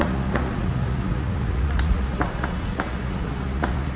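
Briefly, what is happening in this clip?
Chalk tapping and clicking against a chalkboard as words are written.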